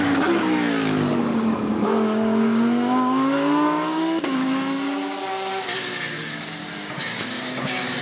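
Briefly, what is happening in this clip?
GT3 race car engines, among them Porsche 911 GT3 R flat-sixes, accelerating hard out of a corner. The pitch climbs and drops back repeatedly as each car shifts up through the gears, and several cars pass one after another.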